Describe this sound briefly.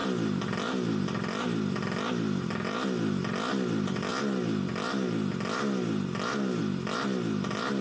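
Yamaha Jupiter Z underbone's four-stroke single-cylinder engine, bored to 130cc for road racing, revved hard on the stand.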